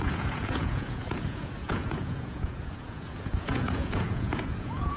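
Aerial firework shells bursting in a string of about nine sharp bangs, irregularly spaced with a lull of a second and a half in the middle, over a steady low rumble.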